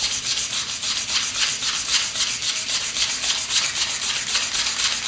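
A wooden workpiece rubbed by hand, back and forth, on a sheet of 180-grit sandpaper laid flat on a table. It makes a steady, evenly repeating rasp of fast strokes.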